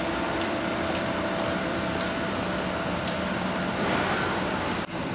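Steady mechanical drone with a faint low hum; it drops out for an instant near the end.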